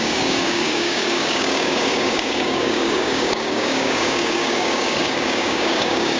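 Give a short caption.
Engines of several leisure racing karts running as they race round the track.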